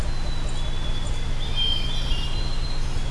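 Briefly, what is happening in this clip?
Steady low hum of a trail camera's microphone, with faint high chirping and trilling calls from the night woods coming and going throughout.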